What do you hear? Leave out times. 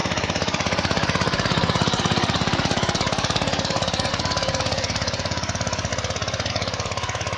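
Yuvraj 215 tractor's single-cylinder diesel engine chugging with a fast even beat while it pulls a plough through the soil.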